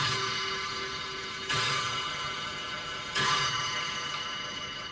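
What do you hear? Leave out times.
Mauthe 'Adler Gong' clock chime striking.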